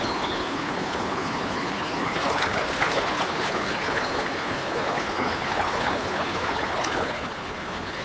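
River water flowing, a soft steady rush that becomes quieter about three-quarters of the way through.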